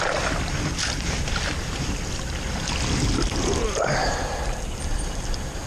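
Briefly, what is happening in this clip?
Water splashing and sloshing as a hooked fish is brought to a landing net in the shallows.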